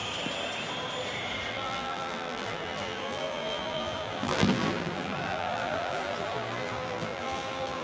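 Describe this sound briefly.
Large football stadium crowd at half-time: a steady din of many voices.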